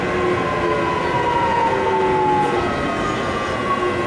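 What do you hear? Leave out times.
Inverter and traction-motor whine of a JR East 209 series 500 subseries train with a Mitsubishi GTO VVVF inverter, heard over running noise. Several tones glide slowly down in pitch together, as the train slows under braking.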